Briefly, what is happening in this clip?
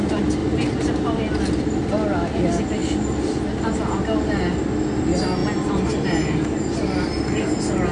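Class 150 Sprinter diesel multiple unit running along the line, heard from inside the carriage: a steady low drone from the underfloor diesel engine and wheels on rail, with scattered faint clicks.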